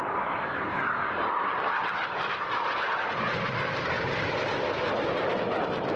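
BAE Hawk T1 jets of the Red Arrows making a low pass, their jet engines a steady loud rushing noise that gets deeper about three and a half seconds in.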